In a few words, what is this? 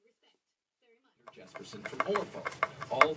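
screwdriver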